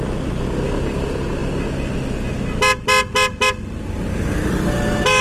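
Motorcycle horn beeped four times in quick succession about three seconds in, then held for one longer beep near the end, over the steady rumble of engine and wind while riding.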